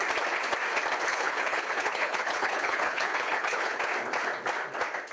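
Audience applauding: many people clapping at once, dying down near the end.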